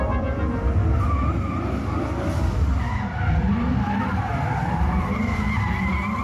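Drift cars sliding on asphalt: engines running at high revs while the tyres squeal in long, wavering tones.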